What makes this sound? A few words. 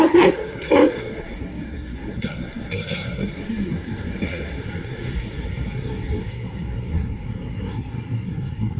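steam locomotive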